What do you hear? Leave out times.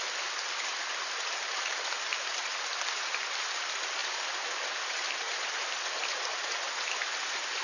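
Steady rain falling, an even hiss of many small drops with faint individual drop ticks throughout.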